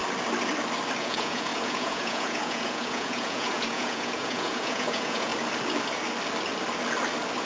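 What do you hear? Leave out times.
Steady rush and trickle of circulating water in a saltwater reef aquarium.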